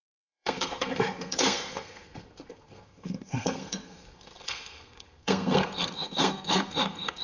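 Metal parts of a mower deck clinking and knocking as a pulley and belt are handled by hand. Then, from about five and a half seconds in, a Bauer cordless drill runs on the pulley's retaining nut to snug it down, giving a thin steady whine with rapid even clicking.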